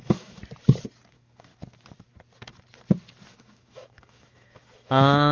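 Cardboard LP sleeves being flipped and pushed through a wooden record bin by hand, giving scattered light knocks and sliding rustles. Near the end a person's voice gives a drawn-out hesitation sound held on one steady pitch for under a second, the loudest sound here.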